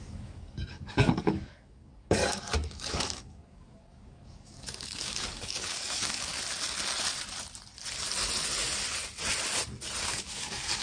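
A thin plastic bag rustling and crinkling as a ball of plantain fufu is unwrapped from it. There are a few sharp knocks on the plate about one and two seconds in.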